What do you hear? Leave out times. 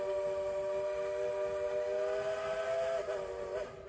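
Steam whistle of coal-fired steam locomotive Dollywood Express #70, blown in three long blasts run almost together, each a steady chord of several notes.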